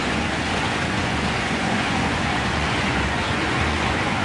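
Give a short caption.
OO gauge model trains running on the track: a steady rolling hiss of wheels and motor.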